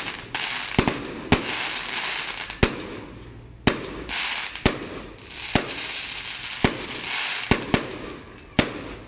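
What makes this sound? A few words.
fireworks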